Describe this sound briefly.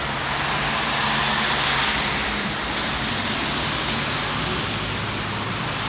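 Steady road traffic noise, with the low hum of passing car engines coming and going and swelling slightly a few times.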